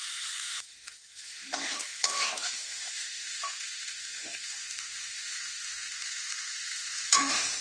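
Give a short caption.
Potatoes and ground spices frying in oil in a metal kadai, sizzling throughout, with a spatula scraping and knocking against the pan in quick strokes as the masala is stirred and fried down.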